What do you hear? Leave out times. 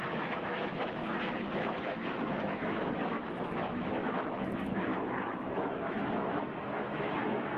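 Yakovlev Yak-130 jet trainer's twin turbofan engines, heard as continuous, loud jet noise from the aircraft flying aerobatic manoeuvres, swelling and easing slightly as it turns.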